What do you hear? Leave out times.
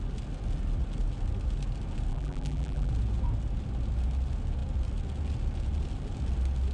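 A car driving on a wet road, with a steady low rumble of road and tyre noise.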